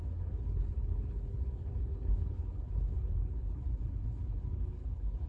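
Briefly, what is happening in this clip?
Steady low rumble of a car's tyre and engine noise heard from inside the moving car, with a faint thin steady whine throughout and the sound of passing traffic.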